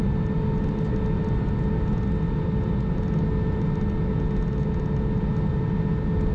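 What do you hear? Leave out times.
Steady rumble of an Airbus A319 cabin as the jet taxis with its engines at low power.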